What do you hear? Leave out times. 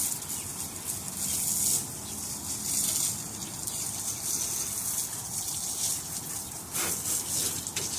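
Water from a garden hose spraying and splashing onto a car, the hiss swelling and fading several times as the spray is moved about.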